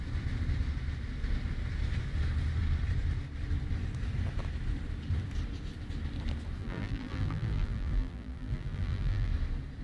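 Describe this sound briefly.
Car engine and tyre noise heard from inside the cabin, a steady low rumble as the car drives slowly over a wet road strewn with hail and slush.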